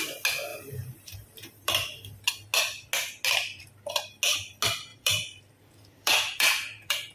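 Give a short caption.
Metal spoon clinking and scraping against a ceramic bowl while stirring chopped onion, tomato and chilli in tamarind water.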